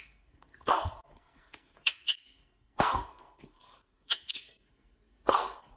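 A series of short soft thumps and taps on a bed, about ten in all at irregular intervals, the three loudest about two seconds apart, while a kitten plays.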